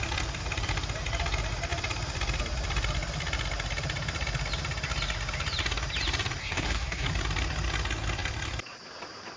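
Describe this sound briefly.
Tractor engine running steadily.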